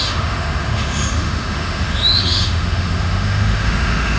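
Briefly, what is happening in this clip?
Outdoor ambience.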